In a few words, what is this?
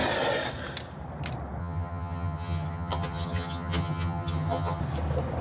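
alarm clock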